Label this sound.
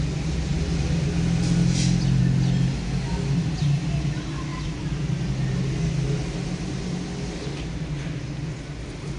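engine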